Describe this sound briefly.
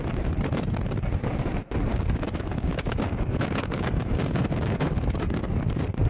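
Storm wind buffeting the microphone hard and unevenly aboard a container ship at sea, a dense roar heaviest in the low end, with gusts coming in quick succession.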